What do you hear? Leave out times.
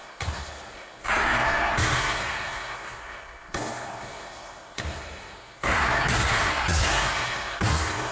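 Basketball shots and bounces on a hardwood gym floor.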